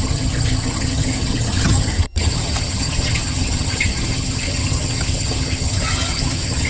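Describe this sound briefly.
A shovel turns a dry mix of sand and cement in a metal wheelbarrow, making a gritty scraping and sliding sound with a few sharp clanks of the blade on the tray.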